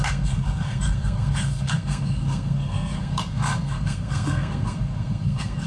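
Light scattered clicks and rubbing of a small white plastic folding phone stand being handled and unfolded by hand, over a low steady hum.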